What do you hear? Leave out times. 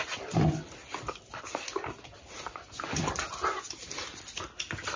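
Two dogs play-fighting.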